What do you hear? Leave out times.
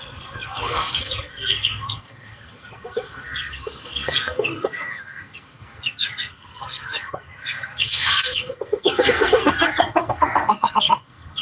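Aseel rooster clucking faintly in scattered short calls.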